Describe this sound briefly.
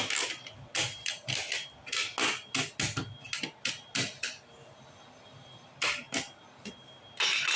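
Large plastic Lego Duplo bricks clicking as they are pressed together, clacking on the tabletop and rattling in a loose pile, in irregular bursts of clicks with short pauses between.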